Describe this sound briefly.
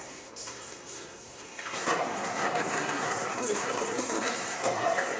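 Busy skate-park din: indistinct background voices and skateboards rolling and clacking, with many sharp knocks.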